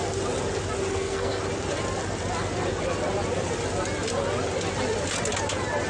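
Busy takoyaki-stall ambience: a steady hum under a murmur of voices, with a few sharp clicks near the end from the cook's metal pick working the pan and plastic tray.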